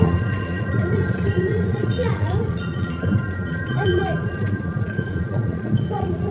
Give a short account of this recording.
I noticed a bell tower at the top of the street and wanted to hear the clock strike the hour. We wandered up there and noticed the sound of some wind chimes hanging outside a shop marked "tiny book store". It was a very windy day but I managed to get into a corner against the thick church walls to shield my recorder from the worst of the blasts. This gives the recording a bit of a claustrophobic feeling I think, as you can hear sounds reflecting back from a thick stone wall in a confined area. Alas with EDIROL R-09 and its little fluffy wind cover there is not much more to be done other than trying to find a non-windy spot! A pigeon started cooing, some people passed by, chatting, and our paper bag from Simon's pie shop rustled in the wind. The clock struck the hour about three minutes past the hour.